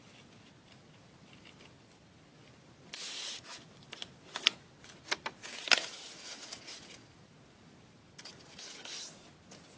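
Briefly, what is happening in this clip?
Square of origami paper being folded and creased by hand.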